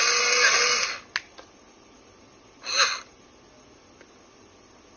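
Small electric motor in a homemade robotic helmet whirring for about a second, then a brief second whir about three seconds in.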